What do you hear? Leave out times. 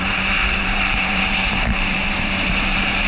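Kawasaki 650 TS jet ski's two-stroke engine running at a steady cruising speed.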